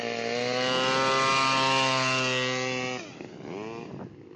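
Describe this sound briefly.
Radio-controlled airboat's small engine and air propeller running out on the water, its pitch rising and falling over and over as the throttle changes and the boat turns.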